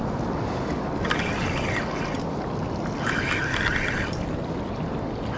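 Fishing reel being wound in to bring in a hooked fish, in three spells of about a second each, over steady wind and water noise.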